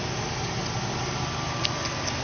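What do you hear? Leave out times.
Steady low mechanical hum in the background.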